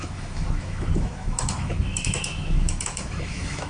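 Quick, sharp clicks of computer input devices, in small clusters of two or three and a half, about one and a half seconds in and again from about two to three seconds in, over a low steady hum.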